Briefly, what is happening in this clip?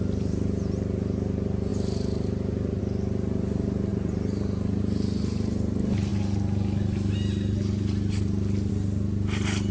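A steady, low, unchanging hum like an idling engine.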